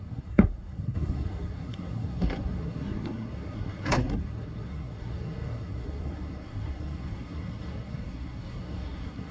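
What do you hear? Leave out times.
A few sharp clicks and knocks of a Honda N-VAN's interior fittings being handled.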